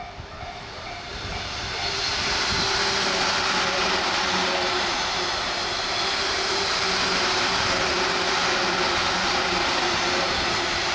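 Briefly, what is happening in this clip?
Fifteen-car JR East 185 series electric train passing close by.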